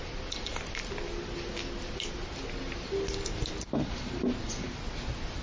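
Coffee dripping through a paper drip bag into a mug: faint, scattered small drips and ticks. About three and a half seconds in, two soft knocks half a second apart.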